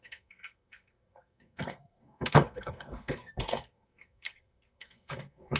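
Brass .45 Colt cases clinking against the metal shell holder and ram of an RCBS single-stage reloading press as cases are run through the resizing and depriming die. The sound is a series of sharp metallic clicks in short clusters, loudest about two and a half to four seconds in and again near the end.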